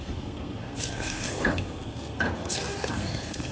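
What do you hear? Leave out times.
Silicone spatula stirring dal and sweet potato pieces in a steel pressure cooker, scraping against the pot.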